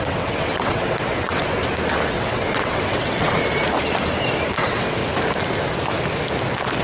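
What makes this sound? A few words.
footsteps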